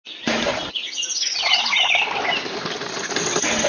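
Wet cement slurry sliding out of a small plastic toy mixer drum and down its plastic chute, a wet scraping, sloshing noise. A cluster of short high chirps sits in it between one and two seconds in.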